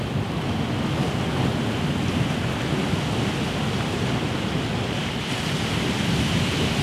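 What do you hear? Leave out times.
Sea surf washing against a rocky shore.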